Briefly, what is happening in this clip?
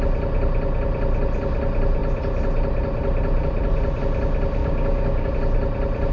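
Mercedes-Benz city bus's engine idling steadily while the bus stands, heard inside the passenger cabin as an even drone.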